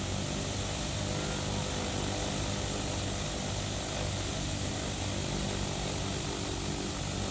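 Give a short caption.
Il-14's Shvetsov ASh-82T 14-cylinder radial engine running steadily with its propeller turning, a continuous loud engine drone.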